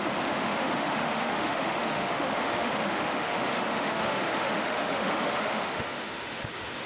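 Steady rush of water from a rainforest creek tumbling over rocks, easing slightly near the end. Two faint low thumps come near the end.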